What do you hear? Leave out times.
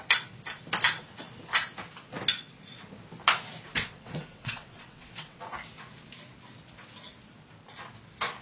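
Light clinks and knocks of plates and utensils being handled by small children, scattered through.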